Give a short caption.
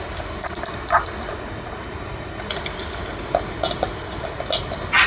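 Rubber gas mask handled close to the microphone.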